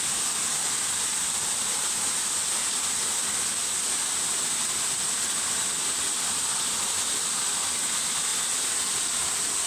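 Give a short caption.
A small waterfall pouring down stepped rock ledges: a steady, hissy rush of falling and splashing water.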